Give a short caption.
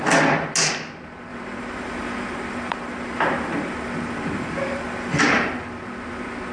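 ABB switchgear mechanism being operated with a metal operating lever.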